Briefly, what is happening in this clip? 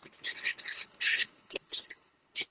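Origami paper rustling and crinkling as it is folded and pressed flat by hand, in short scattered crackles and scrapes.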